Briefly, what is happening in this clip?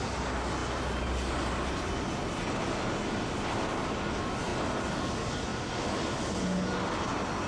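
Steady mechanical roar with a faint constant whine.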